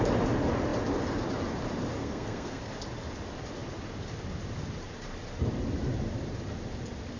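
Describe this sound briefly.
Steady rain with thunder rumbling several times.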